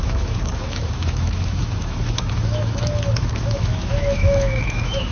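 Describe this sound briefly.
Charcoal embers burning, with a steady low rumble and occasional sharp crackles.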